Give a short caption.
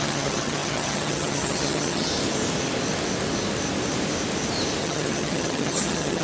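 Outdoor garden ambience: an insect chirping high in a steady, even pulse over a constant low rushing background, with a few short high chirps now and then.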